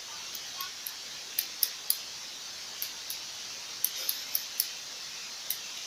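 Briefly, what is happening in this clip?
Small scissors snipping hair close to the microphone, in quick runs of several snips with short pauses between.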